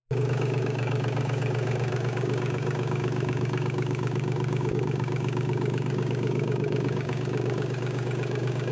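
A yacht's inboard marine diesel engine, a green-painted Volvo Penta, idling steadily, heard up close through the open engine compartment.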